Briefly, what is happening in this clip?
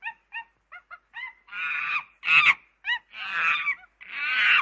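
Primate call sequence.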